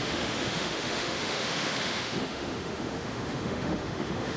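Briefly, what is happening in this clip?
Small Lake Michigan waves breaking and washing up over a sandy shore.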